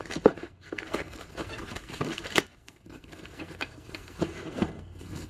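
Foam packing sheet being handled and unwrapped by hand: a run of rustling and crinkling with short crackles and a few sharp clicks, the sharpest about half a second in and near the middle.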